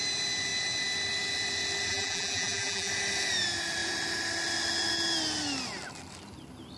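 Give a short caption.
70 mm electric ducted fan of a radio-controlled MiG-15 model jet whining at taxi throttle, its pitch stepping down and up as the throttle is moved.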